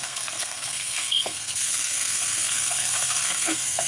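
Kitchen tap running as a cereal bowl is rinsed out, the water hiss growing louder about two seconds in, with a few light knocks of the bowl.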